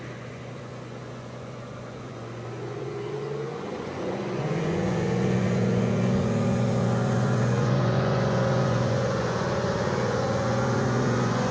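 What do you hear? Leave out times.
Lifted Lada Niva's engine runs at steady low revs.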